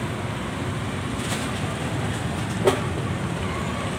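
Steady street traffic noise, with one sharp knock about three seconds in.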